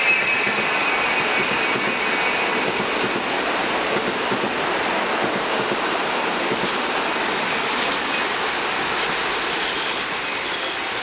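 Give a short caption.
New York City subway trains running through an open-air station: an R68 express and an R160 train. The wheels run on the rails with a steady noise.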